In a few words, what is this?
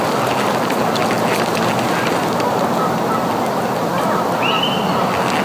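bird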